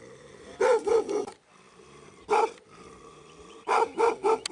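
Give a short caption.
Sage Ashayeri, an Iranian shepherd dog, barking repeatedly.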